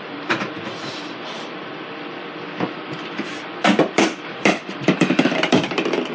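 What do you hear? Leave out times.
Light taps.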